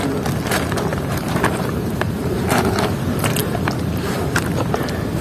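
Soft crinkling of a thin plastic sheet and the light slap of small wet fish being shifted about on it by hand: a few short crackles spread over a steady outdoor hiss.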